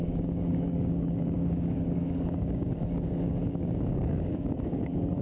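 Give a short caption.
Autogyro in flight: its engine and propeller running steadily under heavy wind noise on the microphone, with the engine note shifting slightly a few times.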